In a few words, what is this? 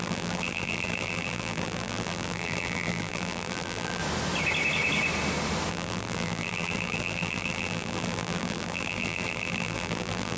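animal chirps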